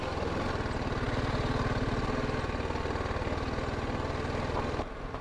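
BMW G310GS single-cylinder engine running at low speed while riding slowly on a gravel mountain track, a steady pulsing note. The low engine note dips about four and a half seconds in, as if the throttle is eased off, then picks up again.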